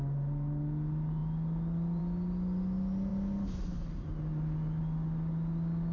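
Straight-piped, big-single-turbo Toyota Supra MKIV 2JZ inline-six heard from inside the cabin, pulling under part throttle with its exhaust note rising steadily and a faint rising turbo whistle. A short hiss comes at an upshift a little under three and a half seconds in, and the note drops and then holds steady while cruising.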